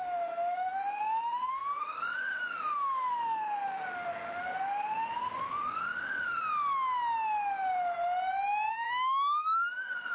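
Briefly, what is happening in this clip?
Emergency vehicle siren wailing.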